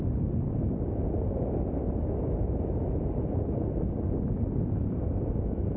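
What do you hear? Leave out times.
Steady wind buffeting the microphone, mixed with the rumble of an electric mountain board rolling along asphalt.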